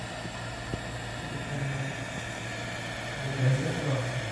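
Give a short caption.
Jeweler's gas hand torch burning with a steady hiss while its flame heats a small piece on a soldering block.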